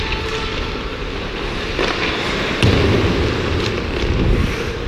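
Ice skates scraping and carving on the ice, with wind rumble on the body-worn action camera's microphone. A sharp crack about three seconds in, the loudest moment, like a hockey stick or puck striking.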